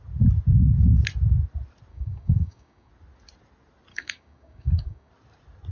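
A run of muffled low thumps and bumps in the first three seconds, then two more single thumps near the end, with two brief sharp clicks about one and four seconds in: handling and movement noise on a phone's microphone.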